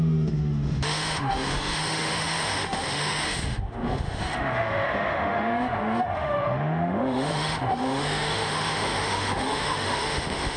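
BMW drift car's engine revving up and down again and again, with tires screeching and skidding through a drift that starts about half a second in.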